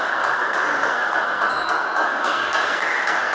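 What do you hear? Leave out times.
Table tennis ball clicking, a series of short sharp ticks from bounces and bat touches, over a steady rushing hiss.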